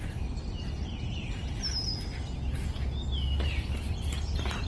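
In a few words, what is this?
birds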